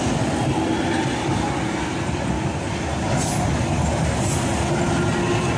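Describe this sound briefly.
Jubilee line 1996 Tube Stock train pulling away from the platform.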